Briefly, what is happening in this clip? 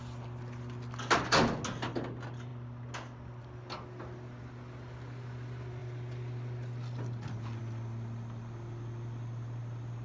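Mack garbage truck's diesel engine idling steadily, with scattered metal clanks and rattles from the winch cable hook and chain against the steel dumpster.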